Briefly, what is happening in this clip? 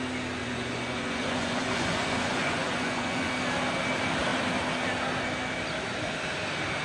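A distant engine drones steadily over small waves washing on a sand beach and faint voices of swimmers.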